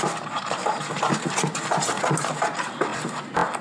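Homemade slime being kneaded and pulled by hand in a bowl, with irregular sticky clicks and squelches, several a second.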